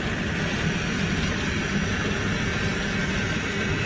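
N-scale model locomotive, Union Pacific No. 1943, freshly converted to DCC, running slowly along the track with a low steady rumble and a faint whine over background hiss.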